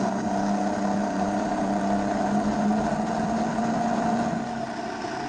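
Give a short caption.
Miniature garden railway train running along its track, heard from on board: a steady mechanical drone of wheels and drive with a high whine.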